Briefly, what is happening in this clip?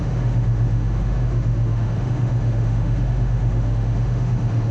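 Tugboat's diesel engines running steadily: a loud, deep hum with a slight regular pulse.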